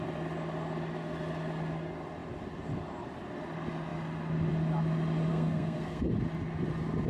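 Kubota combine harvester's diesel engine running with a steady hum, growing a little louder past the middle, with one dull thump about six seconds in.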